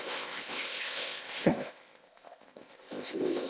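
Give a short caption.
Cardboard carton and plastic wrapping rustling and scraping as an air conditioner's indoor unit is lifted out of its box. A few sharp knocks come in among the rustling.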